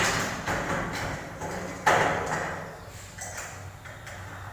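Scraping and rubbing at the top of an aluminum door frame: a few noisy strokes, the loudest right at the start and another about one and a half seconds in, then fainter ones.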